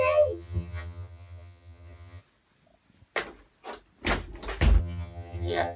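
A short pitched cry from a child at the start, then after a quiet pause a cluster of knocks and bumps, the loudest a heavy thump about five seconds in.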